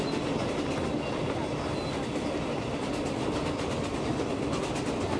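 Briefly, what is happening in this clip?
Interior sound of an R142A subway car running at speed on elevated track: steady wheel-on-rail noise with a light clickety-clack from the rails.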